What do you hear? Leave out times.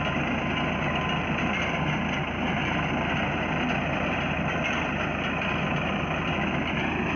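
Farmtrac tractor's diesel engine running steadily while driving a mounted wheat reaper through the standing crop.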